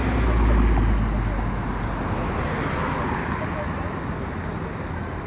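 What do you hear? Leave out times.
Road traffic at a city intersection: cars passing with a steady tyre-and-engine noise.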